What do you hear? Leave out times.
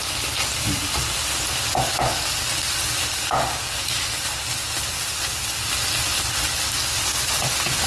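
Chicken and diced vegetables sizzling in a frying pan while a wooden spoon stirs them, with irregular knocks and scrapes of the spoon against the pan. The mixture is being cooked down to drive off its remaining liquid.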